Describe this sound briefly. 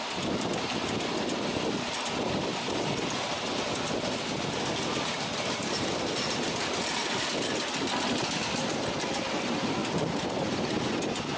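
Ride-on miniature railway passenger cars rolling along the track: a steady rolling noise from the steel wheels on the rails, with a lot of fine clicking.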